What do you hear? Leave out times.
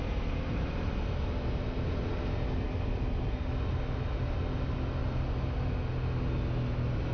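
Suzuki V-Strom 650 XT's 645 cc V-twin engine running under way, its pitch rising and falling gently with the throttle, over a steady rushing noise.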